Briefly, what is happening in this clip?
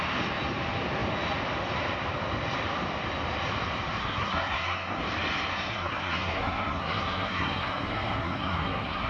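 Jet airliners' turbofan engines on the runway, running loud and steady.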